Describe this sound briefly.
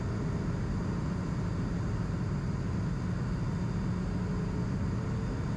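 Steady cabin noise inside an Airbus A220 in flight, heaviest in the low end, from its Pratt & Whitney PW1500G geared turbofan engines and the air rushing past the fuselage.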